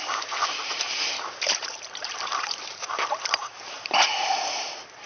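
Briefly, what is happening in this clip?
Handling noise as a trout is unhooked from a minnow lure in a rubber-mesh landing net.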